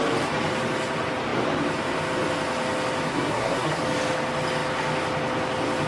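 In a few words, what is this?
metal shaper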